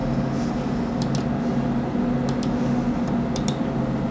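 Computer mouse buttons clicking: about four quick double clicks, each a press and release. Under them runs a steady low hum.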